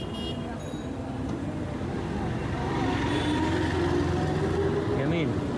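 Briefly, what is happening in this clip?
Busy street noise of traffic and background voices.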